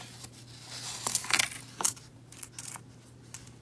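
Paper coin-roll wrapper rustling and crinkling as a roll of pennies is opened and spread out by hand, with a few light clicks of the copper coins.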